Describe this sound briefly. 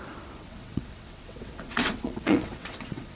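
A person breathing audibly in a quiet room, with a few scattered knocks and clicks.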